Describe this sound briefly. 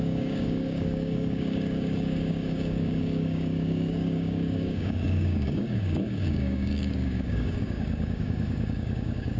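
2009 Yamaha R1's crossplane inline-four engine on a slow ride, heard close up from the bike.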